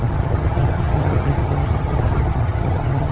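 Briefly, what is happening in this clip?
Marine Liner rapid electric train running at speed across the steel truss of the Seto Ōhashi bridge, heard inside the carriage: a steady low rumble of wheels on rail.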